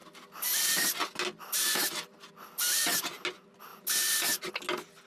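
Cordless drill boring pilot holes through a wooden base in four short bursts, the motor whining up and stopping each time, with small clicks and knocks between the bursts.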